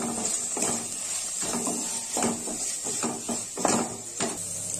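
Wooden spatula stirring diced capsicum, onion and tomato in a metal kadai, scraping and knocking against the pan about every three-quarters of a second, over a steady hiss of the vegetables frying.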